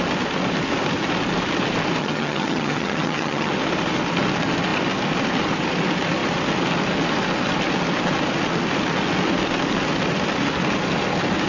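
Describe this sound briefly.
Steady rain falling and pattering on a window pane, an even hiss with no single drops standing out.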